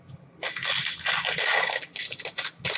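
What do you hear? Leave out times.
Hockey trading cards being flipped and slid against one another by hand.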